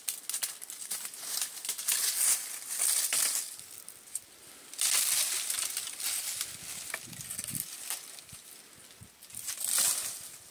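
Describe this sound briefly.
Tree branches being pulled and snapped off by hand, with several sharp cracks.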